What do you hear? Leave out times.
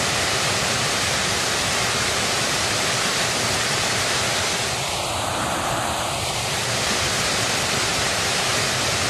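Waterfall: water plunging over rock ledges into a pool, a steady, even rush.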